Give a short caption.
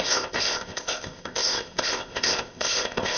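Homemade tap ratchet (a socket-style ratchet driving a drill chuck) clicking in quick runs as its handle is swung back and forth, turning a bit into steel.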